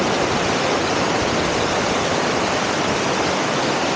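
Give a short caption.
Steady rushing of river water.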